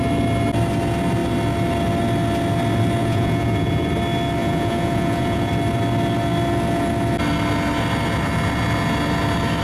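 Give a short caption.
Military Mil Mi-17 transport helicopter in flight, its turbine engines and rotor making a loud, steady drone with several steady whining tones over it, heard from on board. The sound shifts abruptly a few times where shots are joined.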